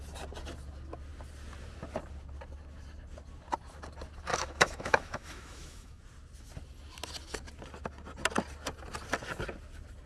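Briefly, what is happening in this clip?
A cardboard product box being handled and opened by hand: scattered scrapes and taps, with a few bursts of louder rubbing.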